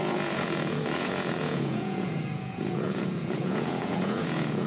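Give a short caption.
Motorcycle engines revving hard over and over for a burnout, the pitch swinging up and down with each twist of the throttle.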